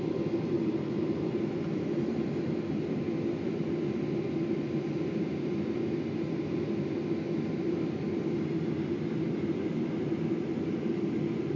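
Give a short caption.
Jet airliner's engines running steadily, heard inside the passenger cabin: an even rushing noise with a constant hum underneath.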